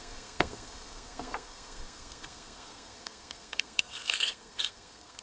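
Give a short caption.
Hand handling of a cordless jigsaw's blade clamp as the blade is taken out and fitted: a few sharp clicks and rattles.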